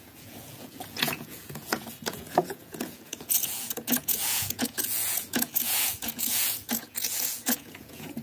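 Irregular clicks and taps mixed with bursts of scratchy rustling, starting about half a second in and busiest in the second half.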